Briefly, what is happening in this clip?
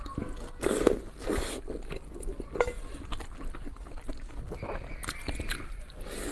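Close-miked eating sounds: chewing, crunching and wet mouth clicks.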